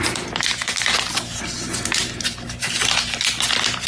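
Clear plastic pen sleeve crinkling as it is handled and opened by hand to slide the pen out: a string of small, irregular, faint crackles.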